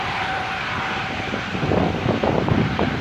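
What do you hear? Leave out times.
Jet airliner engines passing near the runway.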